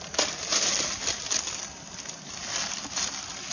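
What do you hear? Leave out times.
Plastic seasoning sachets crinkling as they are torn open and emptied, with light clicks.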